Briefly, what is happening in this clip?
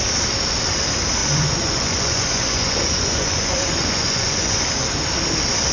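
Steady chorus of crickets, a dense high trilling that runs on without a break, with a faint low hum beneath it.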